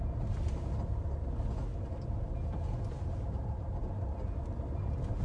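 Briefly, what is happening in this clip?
Jeep Renegade driving slowly over a rough dirt track, heard from inside the cabin: a steady low rumble of engine and tyres with a constant hum, and occasional light knocks and rattles over the bumps.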